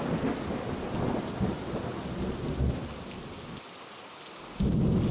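Rain falling steadily, with rumbles of thunder; a loud rumble breaks in about four and a half seconds in.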